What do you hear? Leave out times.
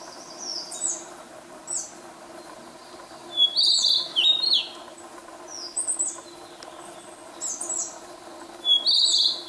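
Male Narcissus flycatcher singing.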